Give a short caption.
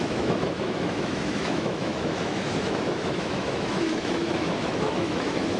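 Freight train's boxcars and lumber flatcars rolling steadily past, a continuous rumble of steel wheels on rail with light clicking over the rail joints.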